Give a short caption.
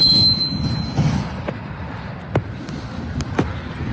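Double-stack intermodal freight train's well cars rolling past.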